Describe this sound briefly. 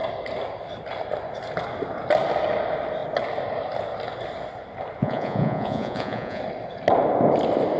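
Pickup ice hockey in an indoor rink: several sharp bangs of pucks and sticks striking the boards and ice.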